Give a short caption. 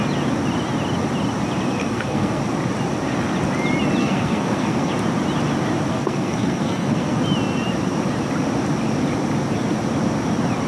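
Outdoor wetland ambience: a steady low rumble, with many faint, short bird chirps scattered throughout and a steady high-pitched hum.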